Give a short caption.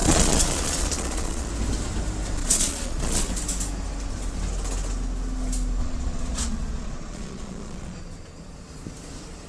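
Single-deck Stagecoach bus, fleet number 34459, with its diesel engine idling.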